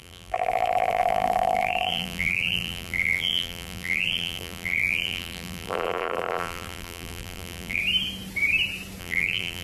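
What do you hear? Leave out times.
Birdsong: a small bird's short chirps repeated in quick runs, with four longer, lower croaks of a common raven.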